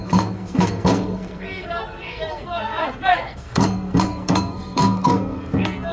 The Demonstration for Ahmed H. by Migszol (see other sounds next to this one) is forming, a samba group starts to play, shouts like 'Freedom for Ahmed'.